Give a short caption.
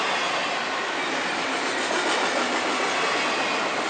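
Double-stack intermodal well cars of a long freight train rolling past close by: a steady, loud rumble and rattle of steel wheels on rail.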